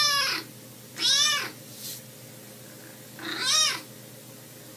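Kitten meowing three times: short high calls, the first falling in pitch, the second and third rising then falling.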